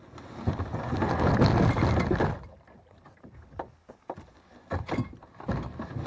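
Plastic sit-on-top kayak hull scraping and sliding over sandstone and sand as it is pushed off into the river, loudest for about two seconds near the start. It is followed by several hollow knocks and bumps on the hull as the paddler climbs aboard.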